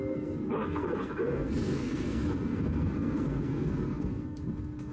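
Metro train car running through a tunnel: a steady low rumble of wheels and traction motors, with a short hiss about two seconds in.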